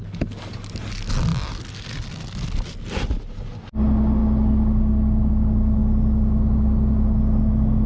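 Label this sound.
aircraft engine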